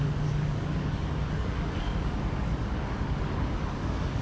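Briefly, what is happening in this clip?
Steady rushing noise of surf and wind on the beach.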